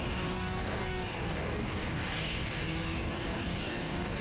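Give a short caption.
Two-stroke racing kart engines running at high revs in a close pack.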